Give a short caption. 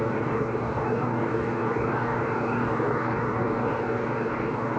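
Steady mechanical hum at a fixed pitch, unchanging throughout.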